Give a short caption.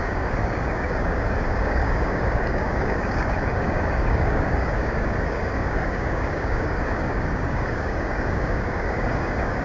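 Steady wind rush and rumble on an outdoor nest-camera microphone.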